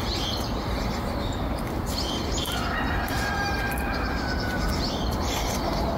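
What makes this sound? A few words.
birds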